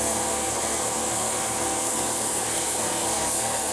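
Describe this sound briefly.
Handheld plasma cutter slicing through 14-gauge sheet steel: a loud, steady hiss of the cutting arc and air.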